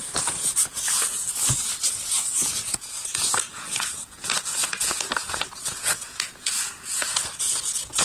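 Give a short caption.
A sheet of A5 copy paper rustling and crackling as hands fold it and press the creases flat. It makes a continuous run of crisp scrapes and small taps.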